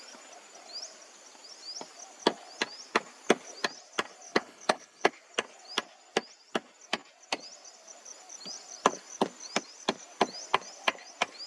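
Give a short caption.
Insects call in a rapid high pulsing trill, with short high rising chirps repeating.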